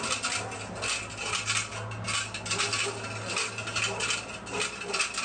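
Rapid, irregular metallic clinking and jingling, many small strikes a second, over a steady low hum.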